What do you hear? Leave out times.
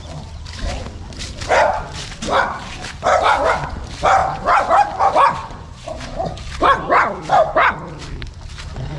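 A man's voice talking through most of the stretch, with a dog barking among it.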